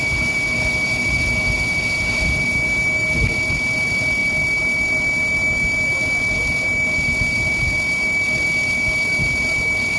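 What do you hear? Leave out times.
Lathe boring tool cutting inside the bore of a spinning cast iron flange, the cut giving off a steady high-pitched whistle over the noise of the running lathe.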